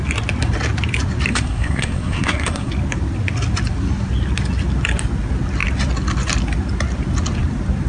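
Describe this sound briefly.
Several cats crunching dry kibble from a bowl.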